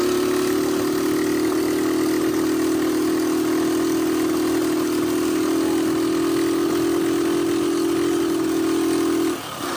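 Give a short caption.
Small motorcycle engine running steadily as the bike is ridden.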